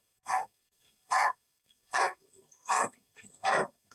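A dog barking five times, short sharp barks a little under a second apart.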